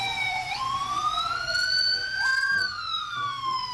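Police vehicle sirens wailing in slow rising and falling sweeps, more than one siren overlapping, over a low rumble.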